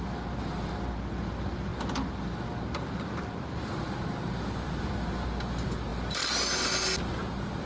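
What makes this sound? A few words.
power tool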